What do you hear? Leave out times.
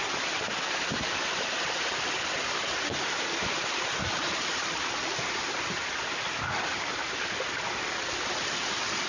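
Shallow creek running over rocks, a steady trickling wash of water.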